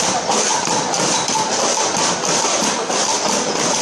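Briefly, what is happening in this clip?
Marching band percussion playing a steady beat of drum and cymbal hits.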